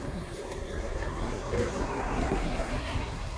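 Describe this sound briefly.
Riding noise from a bicycle on the move.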